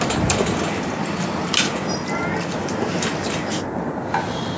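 Spoon stirring cooked jackfruit pieces in a nonstick wok: faint scattered clicks and soft taps against the pan, with one sharper tap a little under two seconds in.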